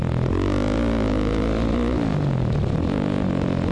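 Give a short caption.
KTM 450 SMR supermoto's single-cylinder four-stroke engine, heard loud from the rider's helmet. It is revving hard and rising and falling in pitch again and again as the rider accelerates, shifts and shuts off for corners.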